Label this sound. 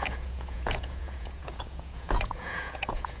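footsteps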